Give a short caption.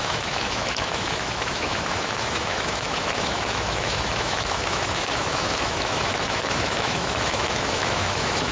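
Heavy rain falling steadily, with fine ticks of drops striking the window glass.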